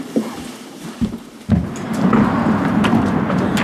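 A front door being opened: a few soft knocks, then a heavier clunk about two seconds in, over a steady background hum.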